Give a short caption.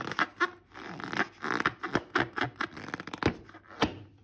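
A rubber balloon gives one loud squeak that rises in pitch.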